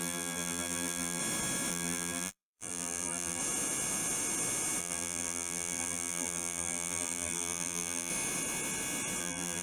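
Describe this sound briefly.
Ultrasonic water tank and its small circulating pump running.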